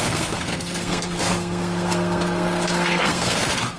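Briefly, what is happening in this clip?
Excavator engine running steadily with a hydraulic whine that shifts in pitch, while the hydraulic grapple handles stone, giving scattered knocks and clunks.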